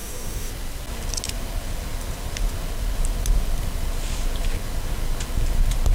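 A few faint, scattered clicks of plastic LEGO minifigure pieces being handled and fitted together in the fingers, the loudest about five and a half seconds in.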